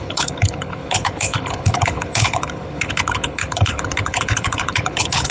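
Typing on a computer keyboard: quick, uneven runs of keystrokes as a line of code is entered.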